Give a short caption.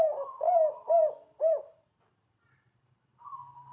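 Caged spotted dove (derkuku) cooing in the 'kuk 3' three-note style. Two longer runs of quick pulsing coos come first.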